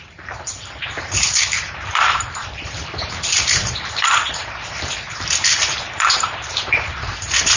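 Red amaranth stems being cut by hand against the upright blade of a bonti, with a crisp snap and a rustle of leaves about every two seconds.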